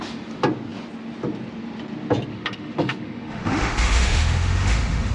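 1953 Chevrolet cab-over truck's 235 six-cylinder engine idling, with a few sharp knocks as the floor gear shifter is worked. About three and a half seconds in, the engine sound turns much louder and deeper.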